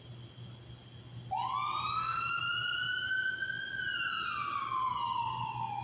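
Ambulance siren: one slow wail that starts about one and a half seconds in, rises in pitch, then falls again and stops about six seconds in.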